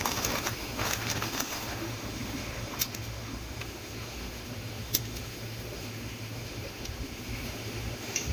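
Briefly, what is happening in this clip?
Hands handling a plastic landscape-lighting wire connector and low-voltage cable.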